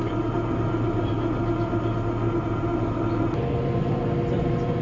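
Interior running noise of a JR Kyushu KiHa 72 series diesel railcar under way: a steady hum of the diesel engine and running gear over rail noise, its tone changing about three and a half seconds in.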